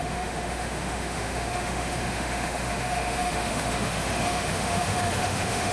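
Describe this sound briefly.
Sentinel diesel shunter running as it hauls a rake of oil tank wagons past, a heavy rumble carrying a steady squeal.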